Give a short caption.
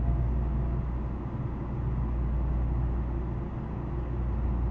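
Interior running noise of an N700 series type 5000 Shinkansen motor car: a steady low rumble from the bogies and rails. Faint traction-inverter tones fall in pitch as the train slows.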